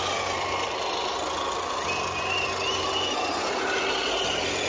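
Electric motor and gears of a radio-controlled crawler truck whining, the pitch shifting up and down with the throttle.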